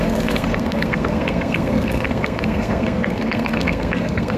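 Braised cutlassfish stew simmering in a pot on a tabletop gas burner: the thick red sauce bubbles with many small, irregular pops.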